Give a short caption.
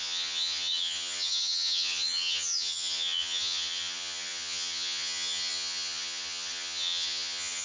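Small birds chirping and twittering, many short high chirps and quick trills coming in irregular bunches, over a faint steady hiss.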